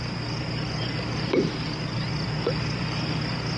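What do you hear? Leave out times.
Badminton rackets striking a shuttlecock in a rally.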